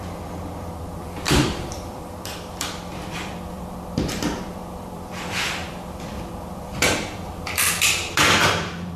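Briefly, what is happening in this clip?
Thin acrylic plates clicking against each other and tapping down on a cutting mat as they are handled and sorted: scattered light clacks.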